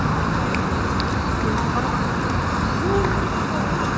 Avenue du Mont-Royal O, Montréal, QC, Canada - Busy Crossroad and whistling man, evening
Mont Royal ave, Zoom MH-6 and Nw-410 Stereo XY